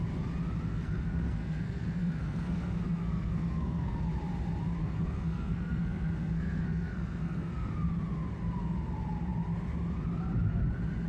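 Emergency vehicle siren on a slow wail, rising and falling about once every five seconds, three full sweeps, heard from inside a moving car over the steady drone of engine and road.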